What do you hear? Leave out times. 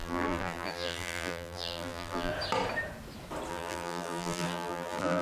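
Shredded cabbage and green peppers being scooped by hand from a metal bowl and pressed down into a large glass jar for pickling: crisp rustling and crunching of the leaves, with irregular clinks and knocks against the glass and the bowl.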